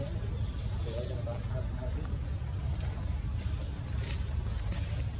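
Outdoor ambience: a steady low rumble, with short high chirps about every second or two and a brief faint murmur about half a second in.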